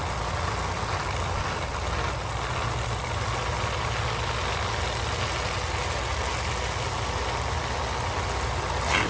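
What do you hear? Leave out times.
Pro Modified drag-racing car engines idling at the starting line, a steady low rumble.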